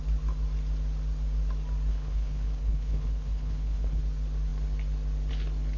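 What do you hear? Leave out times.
Steady low electrical hum with a few faint small ticks; no other sound while the solder cools.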